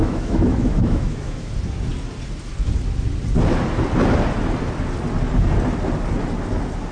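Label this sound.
rumble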